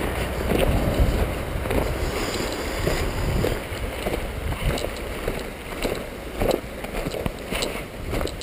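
Footsteps on a snow-covered road in an uneven series of soft steps, with low wind rumble on the microphone.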